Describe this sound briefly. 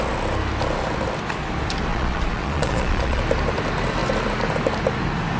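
Screwdriver backing small screws out of a circuit board in a plastic indicator housing.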